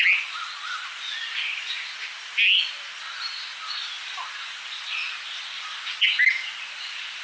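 Red-vented bulbul giving short, sharp calls, once near the start, again a little before the middle, and a quick double call near the end. Fainter birdsong chatters underneath, and the sound cuts off just before the end.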